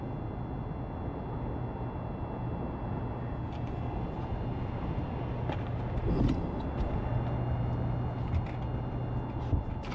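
Steady rushing noise and a low steady hum on a small fishing boat, with a few sharp clicks and a knock about six and a half seconds in.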